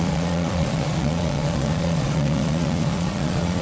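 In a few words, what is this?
fire engine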